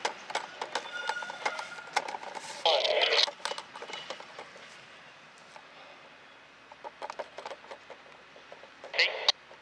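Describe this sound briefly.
Brandt road-rail truck's diesel engine working as it moves a cut of gondola cars along the track, their steel wheels rolling on the rails.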